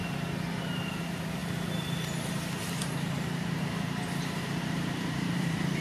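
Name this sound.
engine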